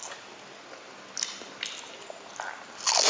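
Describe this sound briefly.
A person chewing and crunching spicy chicken feet close to the microphone, with wet mouth sounds.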